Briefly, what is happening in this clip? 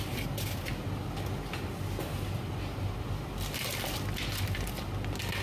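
Chicken and vegetables sizzling in a covered frying pan.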